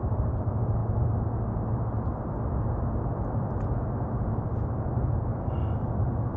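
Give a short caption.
Steady low rumble of outdoor background noise, with a few faint ticks now and then.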